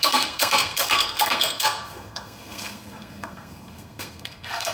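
Rapid metallic clicking, about two or three clicks a second, from the pump handle of a 12-ton Harbor Freight hydraulic press being worked to lower the ram onto a louver punch; it stops for a couple of seconds midway and starts again near the end.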